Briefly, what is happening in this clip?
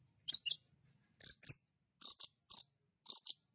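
Long-tailed shrike (cendet) singing: a fast run of short, sharp, high chirps and chattering notes.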